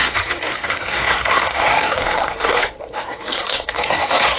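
Rustling and handling of a cardboard box of metal prong fastener bases as it is closed and moved, with a few sharp clicks, the loudest near the end.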